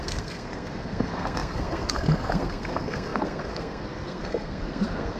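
Hooked trout splashing at the water's surface, a series of short splashes, over a steady rush of water.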